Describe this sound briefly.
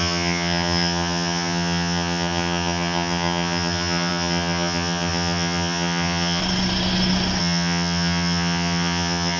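Farm tractor's diesel engine running steadily at low revs.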